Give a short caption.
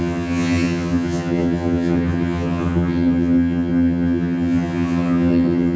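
Siemens B80 light-rail car heard from inside, running on the track and slowing into a station: a steady low rumble of wheels and running gear with a faint high whine and occasional clicks.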